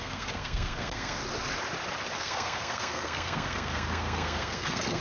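An SUV towing a small travel trailer rolls slowly through a muddy puddle on a rough dirt road: a steady rushing noise of tyres sloshing through water and mud, with a single knock about half a second in.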